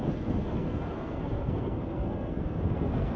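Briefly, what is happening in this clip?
Light two-bladed helicopter flying low, its rotor and engine running steadily.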